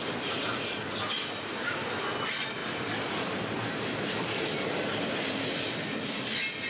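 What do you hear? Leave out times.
Double-stack intermodal freight cars rolling past with a steady rumble and clatter of steel wheels on rail. High-pitched wheel squeal rises and fades over it.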